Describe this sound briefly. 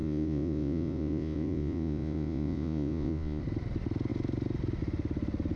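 Off-road motorcycle engine running steadily under load.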